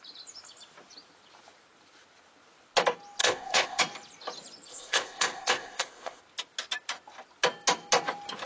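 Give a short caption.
Hammer blows on steel.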